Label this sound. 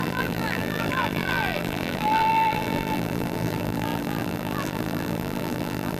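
players' shouts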